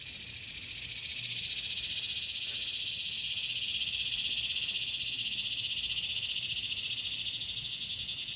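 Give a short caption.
High, steady buzzing of a cicada singing.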